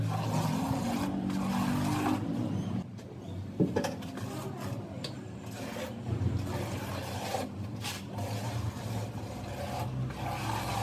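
Steel notched trowel scraping through wet tile-setting mortar on a concrete floor, combing it into ridges in repeated rasping sweeps with short pauses between strokes.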